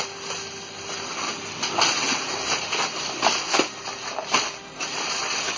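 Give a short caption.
Clear plastic wrapping crinkling and crackling in irregular bursts as hands pull it off packaged boxes, with a few light knocks of the boxes being handled.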